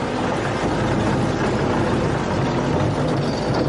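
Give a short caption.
Golf cart driving through dry corn: a steady, dense rustling and crackling of stalks and leaves scraping against the cart and crunching under the wheels.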